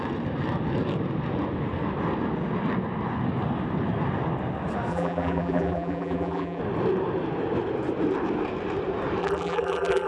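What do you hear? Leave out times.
F-16 fighter jet's engine noise as the jet flies banked, hard-turning manoeuvres overhead.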